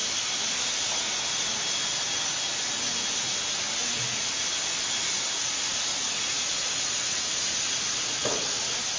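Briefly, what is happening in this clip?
Horizontal band sawmill running, its blade cutting through a log with a steady high hiss over a low motor hum.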